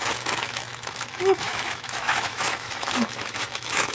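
Packaging crinkling and rustling in irregular bursts as it is handled and pulled at to get it open.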